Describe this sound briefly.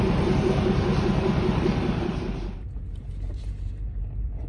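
Engine running steadily with a deep rumble.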